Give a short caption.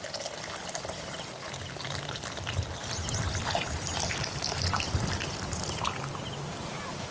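Water poured from a kettle into an earthenware clay pot, a steady trickling splash into the water already in the pot.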